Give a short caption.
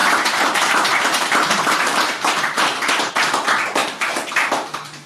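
Audience applauding.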